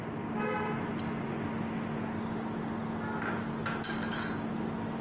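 A small metal spoon clinking against a little serving bowl a few times while seasoning is scooped out, the loudest clink about four seconds in. A steady low hum runs underneath.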